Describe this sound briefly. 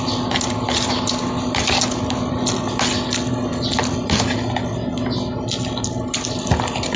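Eating sounds: a metal spoon and fork clicking and scraping against a plastic tub and rustling a plastic bag of noodles, with chewing, over a steady low hum.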